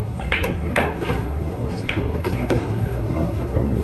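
Pool shot: a click of the cue tip on the cue ball, then about half a second later a louder, sharp clack of the cue ball hitting an object ball, followed by a few fainter ball clicks, over a steady low hall hum.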